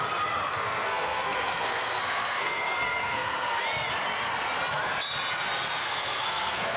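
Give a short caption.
Busy, echoing volleyball hall: volleyballs being hit and bouncing on the hardwood floor, with many overlapping voices of players and spectators.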